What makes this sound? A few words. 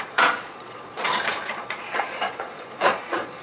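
spoon and pot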